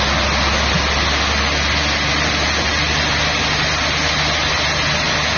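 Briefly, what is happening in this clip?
Band sawmill running and sawing through a large trembesi (rain tree) log: a steady machine hum under a loud, even hiss from the blade.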